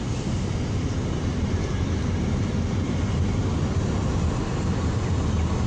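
Steady road and wind rumble of a moving car.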